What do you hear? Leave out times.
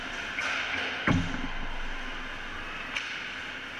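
Ice hockey play in front of the net: skates scraping on the ice over a steady arena din.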